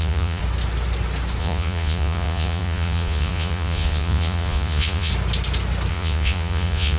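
Freezing rain and drips falling from ice-glazed trees: many irregular sharp ticks of drops and bits of ice striking, over a steady low rumble.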